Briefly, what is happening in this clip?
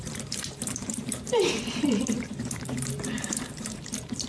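Kitchen tap running in a thin trickle into a metal sink, spattering and dripping as two cats lap at the stream.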